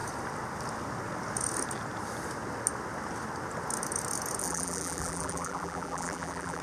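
Fly reel's click-and-pawl ratchet buzzing in two spells, briefly about one and a half seconds in and again for over a second from about four seconds, while an Atlantic salmon is on the line. A sharp single click comes just before the second spell, over the steady rush of river water.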